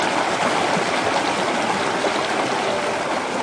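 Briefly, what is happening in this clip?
Mountain stream rushing over rock slabs: a steady rush of white water.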